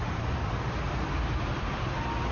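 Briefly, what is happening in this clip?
Steady street traffic noise: car engines and tyres passing on a city road.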